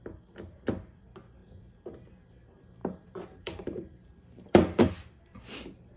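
Hand tools clicking and knocking against a plastic water tank as a sensor screw is fitted, with two louder knocks about four and a half seconds in.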